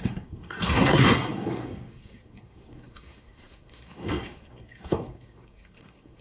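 Kitchen handling noise from squeezing lime halves in a hand-held plastic citrus press over a glass bowl: a loud burst of handling noise about a second long starting about half a second in, then two softer, shorter squeezing sounds near the end.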